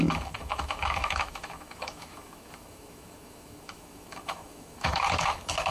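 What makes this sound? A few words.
computer keyboard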